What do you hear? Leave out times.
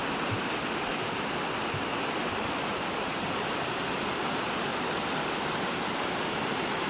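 Mountain stream rushing steadily over rocks in a gorge.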